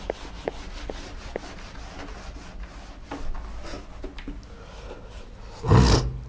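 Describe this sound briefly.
Whiteboard eraser rubbed back and forth across a whiteboard, wiping off writing in a quick run of scrubbing strokes.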